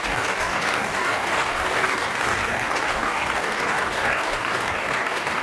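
Theatre audience applauding, a dense steady clapping that eases slightly near the end.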